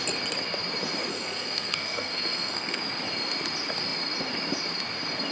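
Steady chorus of night insects such as crickets, several high-pitched trills held constant over an even hiss.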